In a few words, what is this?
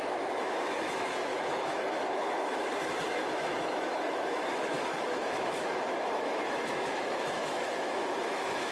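passenger train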